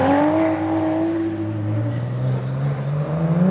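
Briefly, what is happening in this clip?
Performance car engines accelerating away.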